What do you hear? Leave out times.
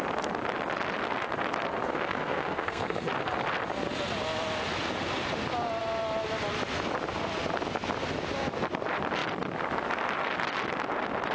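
Steady, loud wind noise buffeting the microphone of a camera carried on a moving motorcycle, covering the engine and road noise underneath.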